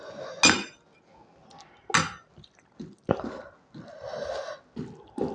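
A metal spoon clinks sharply twice against the plate and steel bowl. Then come short, soft, wet squishing sounds as fingers mix rice with curry.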